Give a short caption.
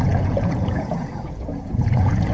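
Exhaust bubbles from a diver's helmet demand regulator, heard underwater.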